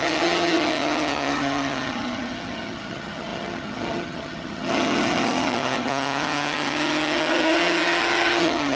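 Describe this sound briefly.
Singer Porsche 911 DLS's naturally aspirated 4.0-litre flat-six, heard from on board at racing speed. The revs climb in long rising pulls and fall back sharply several times as the car is driven hard through the gears and corners.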